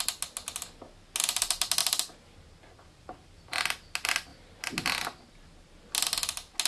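Adjustable dials on a Funky Appliance Company four-slice toaster being turned, giving faint runs of quick ratcheting detent clicks in several short bursts.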